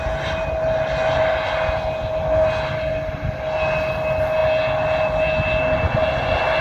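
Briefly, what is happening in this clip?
Lufthansa Mitsubishi CRJ-900 regional jet's twin turbofan engines on the runway, growing steadily louder as the jet approaches.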